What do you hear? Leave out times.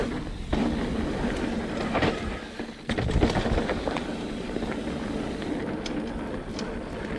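Mountain bike rolling fast over a hard-packed dirt singletrack: a steady rumble of knobby tyres on the trail, with frequent clicks, knocks and rattles from the bike over bumps.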